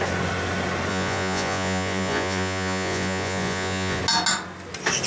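Metal spatula scraping and clinking on a dosa griddle over a steady low hum, with a short, loud scrape about four seconds in.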